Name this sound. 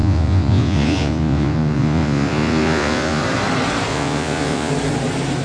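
race car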